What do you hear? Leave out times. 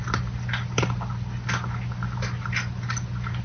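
A cat crunching dry kibble, faint and irregular.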